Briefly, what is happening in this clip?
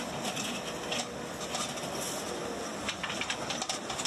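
Case SR220 skid steer loader's 82 hp Case diesel engine running steadily at working revs as the machine drives and moves its bucket, with a whine that comes and goes a few times and occasional sharp knocks.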